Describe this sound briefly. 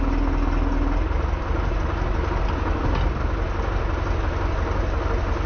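A 1975 YuMZ-6L tractor's diesel engine running steadily, with a low drone throughout.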